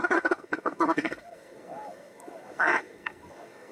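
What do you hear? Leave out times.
Duck quacking: a run of about five loud quacks.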